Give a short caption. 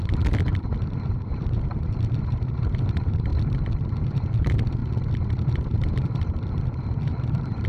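Steady loud rumble of wind buffeting and road vibration on a bicycle-mounted camera's microphone while riding, with car traffic alongside.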